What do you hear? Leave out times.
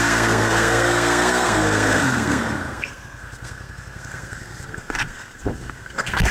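ATV engine running.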